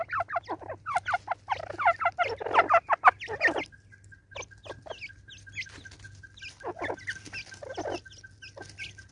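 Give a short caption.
Natal spurfowl feeding at a seed tray on a wooden stump.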